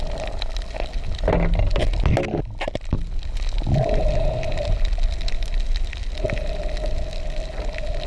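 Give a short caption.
Underwater sound picked up through a camera housing: water swishing and gurgling, with a wavering hum that comes and goes.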